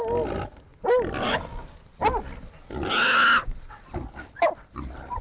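Hunting dogs, catahoulas and pit bulldogs, barking in short sharp barks about once a second at a wild hog they have caught. The hog lets out one long, harsh squeal about three seconds in.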